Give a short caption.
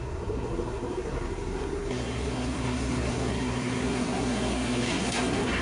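Mini digger's diesel engine running under hydraulic load.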